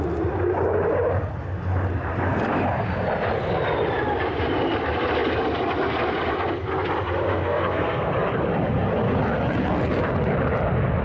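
Lockheed Martin F-35 Lightning II's single F135 turbofan engine heard as the jet flies past and banks: a loud, steady jet roar whose tone sweeps down and up as the aircraft moves across the sky.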